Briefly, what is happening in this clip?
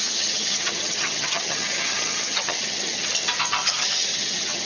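Semi-automatic hinge assembly machine running.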